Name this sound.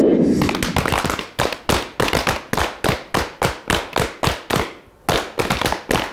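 knee slapping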